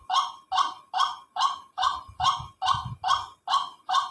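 Recorded call of a white-breasted waterhen (ruak-ruak) played through a phone speaker: the prolonged, continuous version of the call, an even series of short notes at about two and a half a second. It is the call recommended as a lure for trapping waterhens.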